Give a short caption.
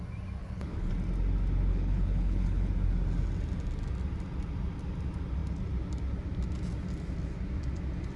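Car driving slowly on a dirt track, heard from inside the cabin.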